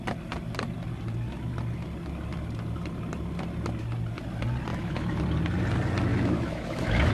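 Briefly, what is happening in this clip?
A boat's engine idling with a steady low drone.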